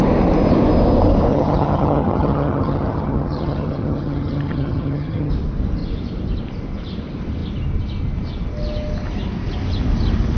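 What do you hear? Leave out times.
Outdoor street ambience heard while walking.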